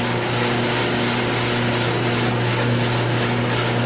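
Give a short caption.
Commercial drum coffee roaster running: a steady whir and low hum from its motor and fan.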